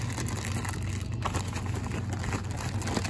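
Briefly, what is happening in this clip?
Plastic bag crinkling and rustling as it is shaken to coat pieces of bluefish in breading mix, an irregular stream of crackles.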